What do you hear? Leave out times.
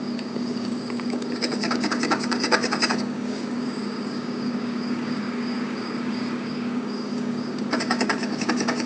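Scratch-off lottery ticket being scratched in three spells of quick, rapid strokes, faint over a steady low hum.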